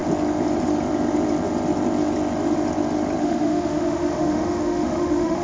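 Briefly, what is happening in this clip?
Aquarium pump humming steadily, with water bubbling from a stream of air bubbles rising in the tank.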